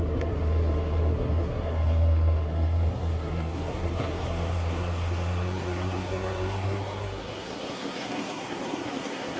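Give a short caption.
Shallow stream riffle rushing steadily over rocks.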